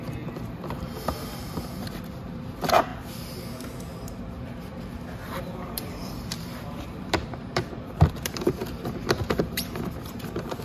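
Scattered small clicks and knocks of tools and fasteners being worked loose from the ATV's footwell panels, with one louder brief scrape about two and a half seconds in, over a steady low hum.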